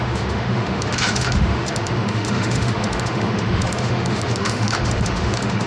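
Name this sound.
plastic wrap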